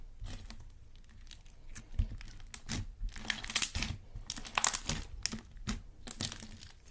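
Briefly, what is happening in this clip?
Hands kneading and pressing a slime, giving irregular bursts of crackling pops.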